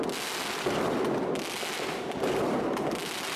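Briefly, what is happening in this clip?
Fireworks and firecrackers going off all over the city.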